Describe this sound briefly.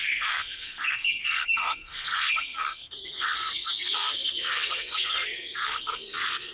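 A chorus of frogs calling at a pond, many rapid overlapping trills and croaks, with birds chirping among them.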